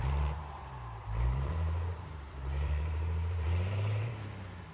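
Model California Zephyr passenger train running past close by: a low rumble of wheels on the track with a light motor whir, swelling and easing several times as the cars go by.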